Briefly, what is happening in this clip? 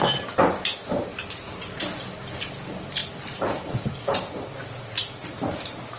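Metal spoon and fork clinking and scraping on a metal plate and bowls during a meal, in scattered sharp clinks.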